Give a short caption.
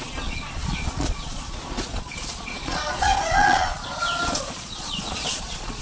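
Zebu cow chewing and tearing fresh green grass, with many short, crisp crunches.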